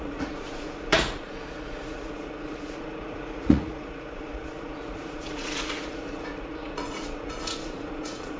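Cookware being handled: a metal colander and a saucepan knocking and clinking as spinach is put into the pan, with one loud knock about three seconds in and lighter clicks near the end, over a steady low hum.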